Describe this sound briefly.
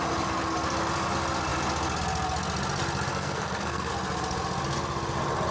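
Belos 272 garden tractor's MAG 1045 engine running.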